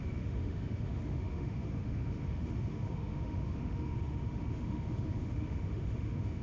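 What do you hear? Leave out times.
Cabin of an Airbus A350-900 on the ground before takeoff: a steady low rumble with a faint hum from its Rolls-Royce Trent XWB engines.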